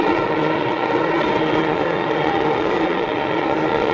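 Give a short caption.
Diesel engine of heavy machinery, most likely the bogged JCB backhoe loader, running steadily with a loud, even drone and a strong steady tone.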